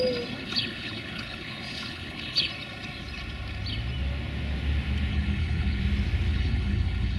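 Deep diesel engine rumble of a heavy vehicle, swelling from about halfway through and loudest near the end. Birds chirp in the first half.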